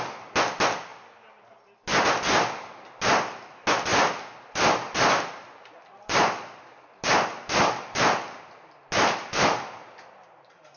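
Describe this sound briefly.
9mm Glock pistol fired as a string of about twenty shots at uneven spacing, some in quick doubles, each with a short echo tail.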